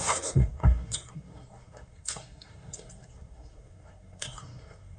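People biting into and chewing slices of yellow watermelon: a spell of bite and chewing noise in the first second, then quieter chewing with a few sharp mouth clicks.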